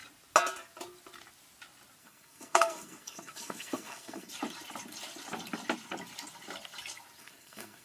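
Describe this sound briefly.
Water poured into and sloshed around in a metal wok as food is washed by hand.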